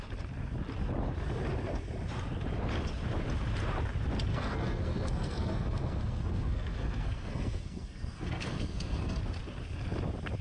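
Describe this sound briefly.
Wind buffeting a helmet-mounted GoPro microphone as a mountain bike descends a rocky trail at speed, with the bike rattling and knocking over the stones.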